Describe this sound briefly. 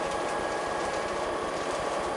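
DR class 219 diesel-hydraulic locomotive running steadily under way, heard from inside the driver's cab: a constant engine and transmission drone with a few steady whining tones over the rolling noise of the wheels on the rails.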